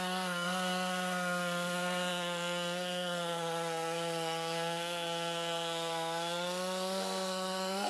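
Two-stroke chainsaw at full throttle cutting up through a log with the top of its bar, running steadily under load. Near the end it revs up briefly, then its pitch falls away.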